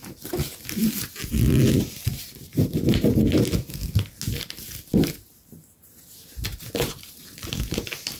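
Gold foil origami paper crinkling and rustling in irregular bursts as it is folded and creased by hand, with a sharp tap a little over halfway through.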